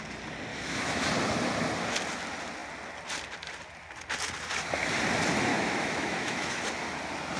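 Small sea waves washing up over a pebble beach: two surges of surf, each rising and then fading, about four seconds apart.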